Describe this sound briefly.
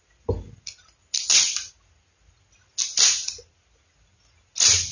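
QiYi MoFangGe 3x3 speedcube being turned by hand: four short bursts of clicking plastic layer turns, with silence between.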